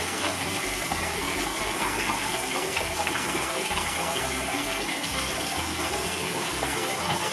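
Wall-mounted bathtub mixer tap running, water pouring steadily into the bath.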